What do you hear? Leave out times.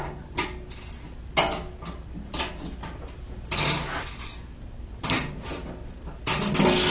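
Irregular metallic clinks and knocks, some ringing briefly, as parts and hardware are handled on a combat robot's metal armour plating during its tear-down.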